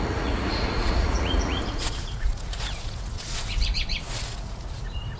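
Outdoor ambience of small birds chirping in short, scattered calls over a steady low background hum. It cuts off abruptly just before the end.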